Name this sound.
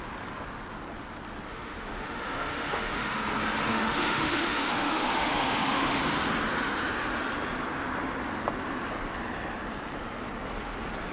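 car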